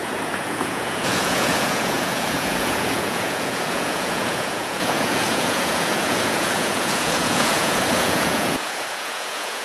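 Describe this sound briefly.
Sea surf washing onto a sandy beach, with strong wind buffeting the microphone.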